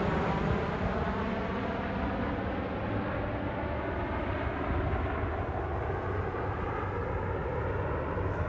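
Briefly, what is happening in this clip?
Marine One, a Sikorsky Sea King-type presidential helicopter, flying overhead.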